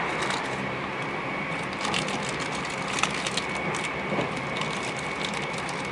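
Running noise of a Meitetsu μSKY electric train at speed, heard from inside the passenger car: a steady rumble and hiss with a thin steady high whine. About one and a half seconds in, a run of sharp clicks and clatter lasts for a few seconds.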